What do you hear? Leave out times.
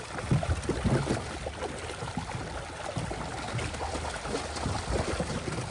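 A mass of netted fish thrashing and splashing in shallow water, a continuous churning splash with many small slaps.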